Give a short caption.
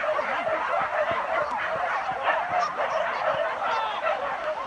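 Many dogs of a wild-boar hunting pack barking at once, heard as a dense, unbroken chorus of overlapping calls.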